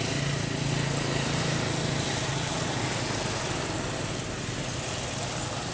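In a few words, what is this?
vehicle engine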